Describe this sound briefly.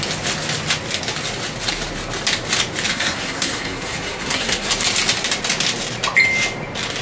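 Small seasoning jar shaken over a cooking pot: spells of quick, light rattling clicks, with scattered clinks from kitchen utensils and pot lids.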